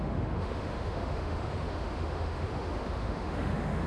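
Steady rushing noise of floodwater, with the wash of the water shifting slightly in tone twice.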